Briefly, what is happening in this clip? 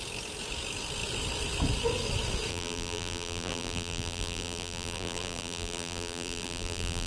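Riding noise from a gravel bike.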